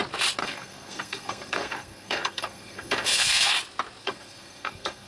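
Slotted metal spatula scraping and clicking against the pot while stirring soaked rice into oily masala, with one longer, louder scrape a little past two and a half seconds in.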